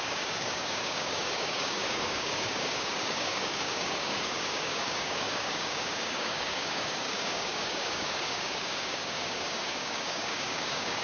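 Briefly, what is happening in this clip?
Mountain river rushing: a steady, unbroken roar of fast-flowing water.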